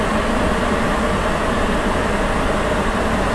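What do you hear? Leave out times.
Sapporo Municipal Subway 9000-series rubber-tyred train running between stations on the Tōhō Line: a steady rush of running noise with a faint steady tone through it.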